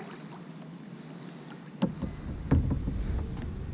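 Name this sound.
canoe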